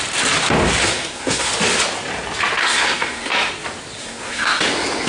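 Handling noise of plastic sheeting and a cardboard box: irregular crinkles, rustles and knocks, loudest about half a second in, as the instruction booklet is lifted out of the box.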